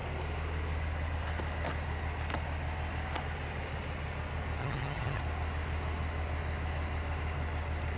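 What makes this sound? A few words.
engine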